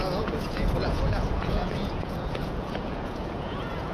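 Wind buffeting the microphone, strongest about a second in, with people's voices and a run of short, sharp clicks.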